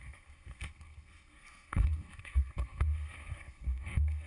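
Helmet camera knocking and scraping in deep powder snow as a snowboarder falls: a click at the start, then, from about one and a half seconds in, a run of dull thumps and low rumbling.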